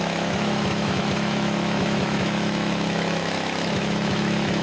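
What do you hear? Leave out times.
A large engine running steadily and loudly.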